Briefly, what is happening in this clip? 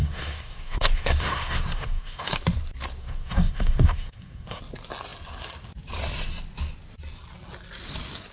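Gloved hand stretching and folding whole wheat dough in a wooden bowl: many short sounds of the dough pulling, tearing and slapping down, with soft thumps.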